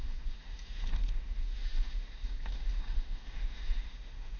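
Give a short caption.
Stand-up paddle blade dipping into and pulling through calm sea water, with irregular splashes and drips and water washing along the board.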